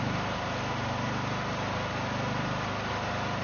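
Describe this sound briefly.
Honda EM4500S generator engine running steadily with no load.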